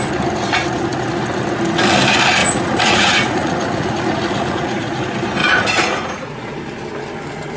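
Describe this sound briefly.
Drill press running with a twist bit fed again and again into a steel wheel centre disc.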